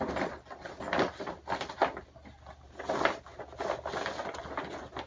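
Grow tent fabric with its silver reflective lining rustling and crinkling as it is spread out and smoothed by hand, in irregular swishes.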